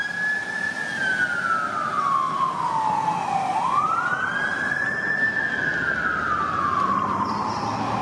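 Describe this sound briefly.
Fire truck's siren wailing over street traffic.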